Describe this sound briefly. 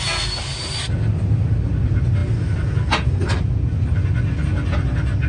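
A steady low rumble with a few sharp metallic clinks as heavy cast-iron workshop parts are shifted by hand.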